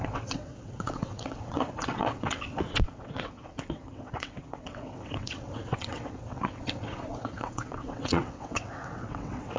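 Close-up eating by hand: chewing and crunching of fried spring-onion greens and potato with rice, with fingers mixing the food on a metal plate. A sharp knock about two and a half seconds in.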